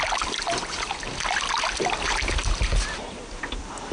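Small brown trout thrashing in a landing net at the boat's side, splashing the water in two bouts in the first couple of seconds, then quieter.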